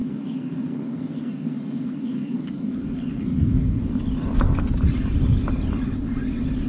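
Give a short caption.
Steady electric hum of a kayak's bow-mounted trolling motor running.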